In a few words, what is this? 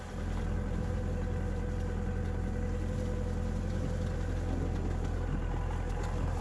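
vehicle engine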